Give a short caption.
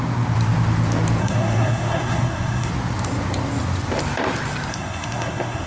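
Small plastic handling sounds and sharp clicks as crimped wire terminals are pushed into a white plastic connector housing.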